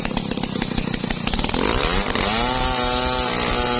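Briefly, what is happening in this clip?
Large Stihl two-stroke chainsaw running at high revs while cutting through a teak log.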